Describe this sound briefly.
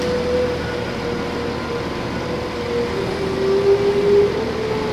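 Large horizontal honing machine running while it hones the bore of a 20-inch hydraulic cylinder. A steady machine whine wavers slightly in pitch over an even mechanical hum.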